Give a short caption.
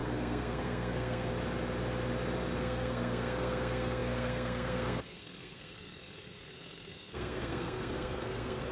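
Diesel engine idling steadily at a truck fuel island.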